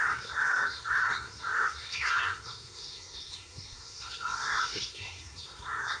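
A crow cawing repeatedly and faintly: a quick run of about seven caws, a pause, then a few more near the end.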